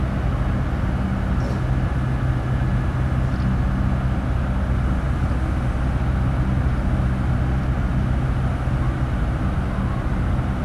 Novakova ulica, Maribor, Slovenia - corners for one minute
one minut for this corner: Novakova ulica 5